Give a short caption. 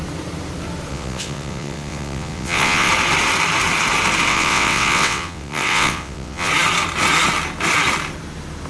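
Electric countertop blender motor blending fried onions into yogurt.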